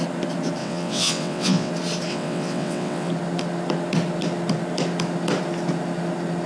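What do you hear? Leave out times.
Pencil scratching as it marks thin wooden parts, with scattered light clicks and taps as the pieces are handled and set down. A faint steady hum runs underneath.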